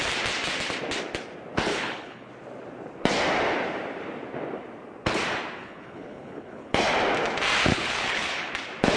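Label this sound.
fireworks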